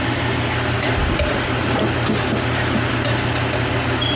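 An egg cooking in a saucepan of water at a rolling boil, with irregular light ticks, a few a second, over a low steady hum.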